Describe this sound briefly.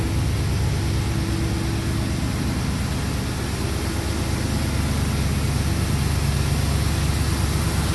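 1996 Dodge Ram 1500's 5.2-litre Magnum V8 engine idling steadily.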